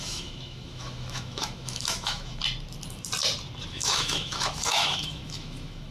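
Paperboard takeaway food box being opened by hand: a series of short crackles and rustles as the sealed flap is pulled loose and the card is handled, the loudest crackle near the end.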